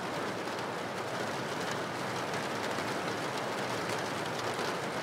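Steady rain: an even hiss of falling rain that holds level throughout.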